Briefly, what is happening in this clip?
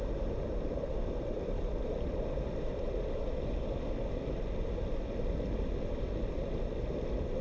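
Steady underwater roar of a waterfall's turbulent plunge pool, heard through a GoPro Hero4 Black's waterproof housing: a deep, muffled, unchanging rumble.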